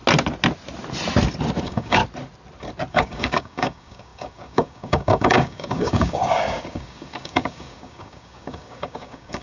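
Snowmobile windshield and hard plastic trim clicking and rubbing as they are pressed into place by hand: irregular small taps and scrapes, with one sharper click about five seconds in.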